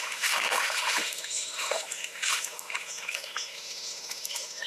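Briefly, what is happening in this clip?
Lake water splashing and dripping in short, irregular splashes.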